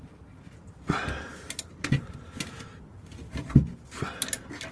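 Breaker bar, E14 Torx socket and extensions clanking and knocking, metal on metal, as they are wrenched against the tight rear differential bolt of a BMW E46 M3 to break it loose. There are a handful of separate sharp knocks, the loudest about two-thirds of the way through.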